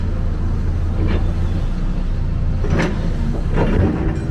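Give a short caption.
Excavator's diesel engine running steadily under load, with intermittent scraping and clattering from the working bucket and the material it handles.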